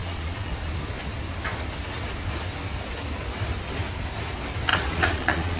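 Steady low rumble at a glass-bead forming station where gas torches heat crystal glass rods. Three sharp clinks come close together about four and a half seconds in.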